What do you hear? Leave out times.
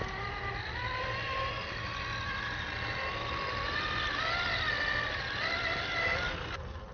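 Electric scale RC crawler's motor and gear drive whining, the pitch rising and falling with the throttle.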